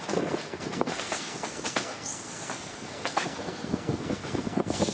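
Railway carriage wheels clattering over the rails of a moving train, heard through an open carriage window, with irregular knocks and rattles. A short high squeal rises about two seconds in, and a loud hiss sets in near the end.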